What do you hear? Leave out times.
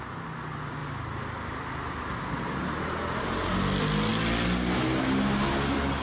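City street traffic.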